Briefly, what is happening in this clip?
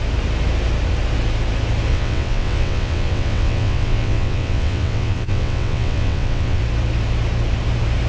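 Piper Cherokee 180's four-cylinder Lycoming O-360 engine and propeller droning steadily in flight, heard from inside the cabin.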